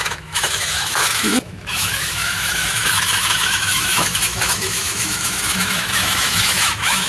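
Small electric drive motors of a toy RC rock crawler whining steadily as it drives, with clicks and knocks from the chassis and tyres; one sharp click about a second in.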